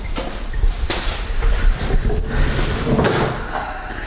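Knocks and clunks of a sport motorcycle being handled at its rear paddock stand, several sharp knocks over a low rumble.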